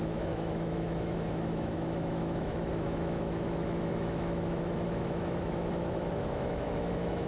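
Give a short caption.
Motorcycle engine running steadily while riding.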